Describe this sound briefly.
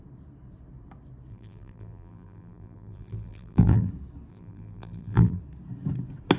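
Hands handling a large plastic pump bottle of toner on a desk.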